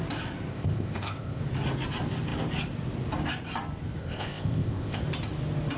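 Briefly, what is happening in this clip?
Beef burger patties sizzling on a gas char grill over a steady low hum.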